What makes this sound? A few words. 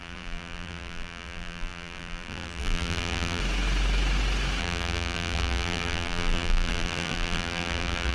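go-kart engine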